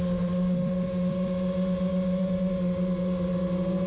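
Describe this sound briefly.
Small electric drone's motors and propellers making a steady, loud hum.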